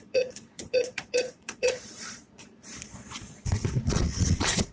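Cash machine PIN-pad keys pressed four times, about half a second apart, each press a short click with a faint beep. It is followed near the end by a louder stretch of rustling and knocking.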